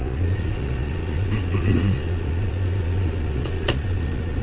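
John Deere 6110R tractor's four-cylinder diesel engine running, heard from inside the cab: a steady low drone that sets in and firms up just after the start and then holds even, with a single sharp click a little before the end.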